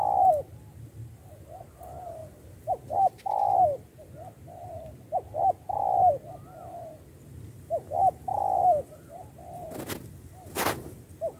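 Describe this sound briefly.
Spotted dove cooing over and over in short phrases of two to four low notes, with a couple of sharp clicks between phrases.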